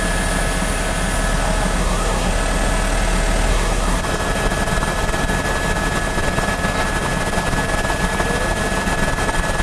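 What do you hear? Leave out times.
Helicopter running steadily, heard from aboard: a steady low throb with several steady whining tones above it.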